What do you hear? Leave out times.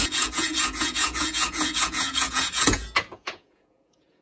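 Hacksaw cutting through a threaded rod held in a bench vise.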